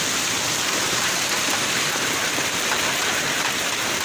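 Heavy rain mixed with hail pelting a wet concrete yard, a steady dense hiss.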